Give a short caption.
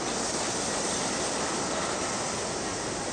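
An old-stock New York City subway train rolls along the station platform, its steel wheels rumbling and rattling on the rails.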